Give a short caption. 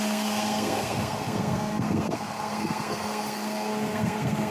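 Cordless battery-powered push lawn mower running, its electric motor and blade giving a steady, even-pitched whine while it cuts grass.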